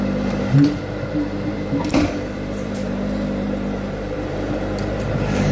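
Industrial sewing machine running as it stitches a waistband seam, a steady hum with a short click about half a second in and another near the middle.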